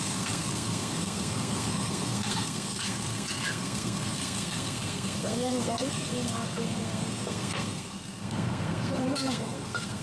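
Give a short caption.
Cucumber slices sizzling as they are stir-fried in a wok, with a metal spatula scraping and clicking against the wok many times.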